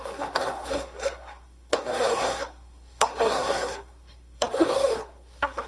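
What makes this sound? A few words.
hand file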